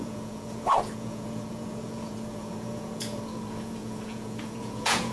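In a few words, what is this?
mug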